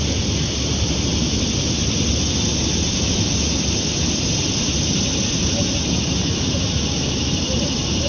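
Steady high-pitched insect chorus buzzing without a break, with a low, even rumble of background noise beneath it.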